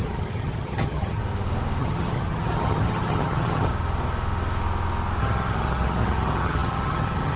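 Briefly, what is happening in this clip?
The Detroit Diesel 6-71 two-stroke diesel of a 1948 GMC Silversides bus runs under way, heard from the driver's cab together with road noise.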